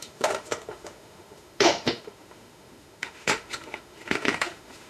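Clicks and knocks of a plastic stand-mixer bowl being unlocked from the mixer base, lifted off and handled, with the mixer switched off. The loudest knock comes about two seconds in, then a run of quicker clatter a little later.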